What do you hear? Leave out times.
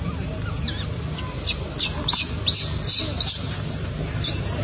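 Baby macaque crying.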